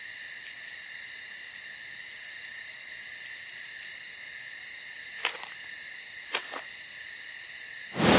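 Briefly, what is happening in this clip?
Night ambience of a cricket chorus, a steady fast-pulsing high trill, with a couple of faint low hoots and scattered small clicks.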